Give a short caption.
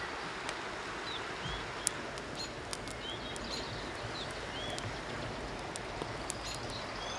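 Outdoor ambience of a flowing river: a steady rush of water with small birds chirping and trilling now and then, and a handful of sharp single snaps from a wood fire crackling.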